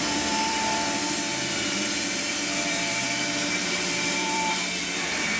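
Wood-Mizer LT15 electric band sawmill running, its thin-kerf blade cutting through a teak log: a steady, low-level machine hum and blade noise with a few faint steady tones.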